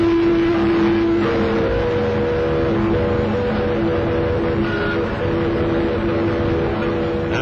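Several ship and harbour-craft whistles sounding together in long, steady, overlapping tones over a continuous hiss, one whistle changing pitch slightly about a second in.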